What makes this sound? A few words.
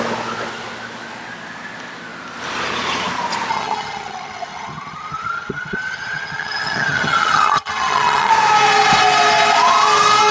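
siren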